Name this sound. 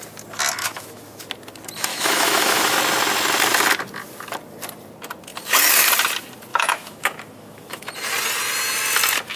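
power tool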